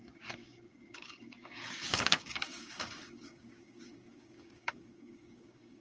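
A paper page being turned by hand: a short rustle of paper about one and a half seconds in, with a few light clicks and handling noises around it.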